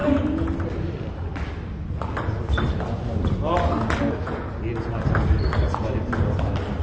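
Table tennis ball ticking off bats and the table at irregular intervals during rallies. A voice calls out just after the start and voices are heard again about three and a half seconds in.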